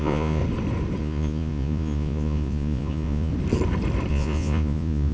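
Wind buffeting the microphone in a steady low rumble, with a few faint clicks scattered through it.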